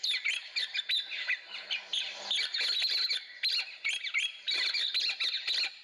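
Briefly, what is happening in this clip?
Recorded bird calls played loud through a Zansong AT112 portable bird-lure speaker.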